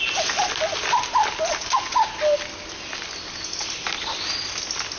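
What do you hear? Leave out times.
Woodland birdsong: several small birds chirping and trilling in high, quick phrases.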